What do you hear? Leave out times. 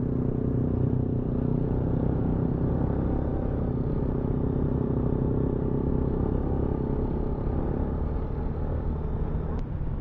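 Benelli VLX 150's single-cylinder engine running under way, its pitch rising and falling as the rider throttles and changes speed.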